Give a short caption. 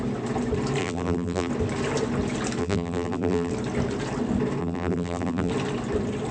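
Maytag wringer washer agitating a load: soapy water sloshing and churning around the agitator, over a steady hum of the machine's drive.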